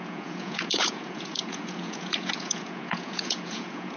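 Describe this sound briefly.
Cardboard trading-card boxes being handled: a scattered series of short taps, knocks and crinkles.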